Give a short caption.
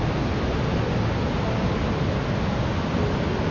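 Waterfall cascade of white water pouring over boulders into a river pool: a loud, steady rush of water with no breaks.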